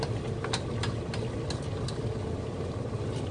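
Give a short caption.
Beef, vegetable and noodle stir fry sizzling steadily in a skillet as it is stirred, with scattered light clicks of the utensil against the pan. A steady low hum runs underneath.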